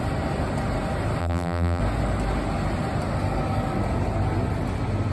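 Steady low rumble and hiss of running machinery: the background hum of a convenience store's drink machines and refrigeration.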